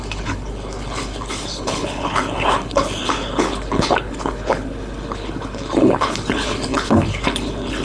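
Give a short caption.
Close-miked sounds of cola being drunk from a glass and koshari being stirred with a plastic spoon in a paper bowl.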